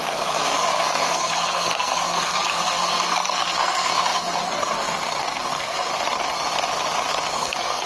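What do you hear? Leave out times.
Plastic toy car pushed by hand along a rough cement wall top: its plastic wheels give a steady gritty rolling noise, with a faint low hum underneath.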